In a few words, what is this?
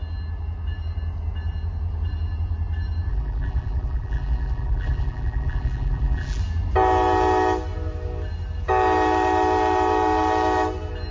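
train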